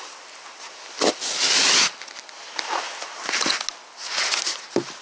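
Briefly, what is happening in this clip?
Phone microphone rubbing and bumping against a jacket and a basketball: cloth rustling in uneven swells, broken by several sharp clicks and knocks.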